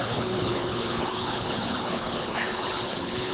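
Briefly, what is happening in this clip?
Steady rushing hiss of a fast-flowing river current, with a faint steady hum underneath.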